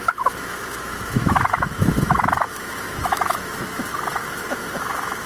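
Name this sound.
turkey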